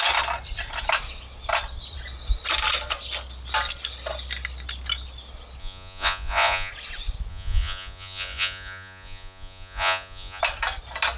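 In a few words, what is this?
match and kindling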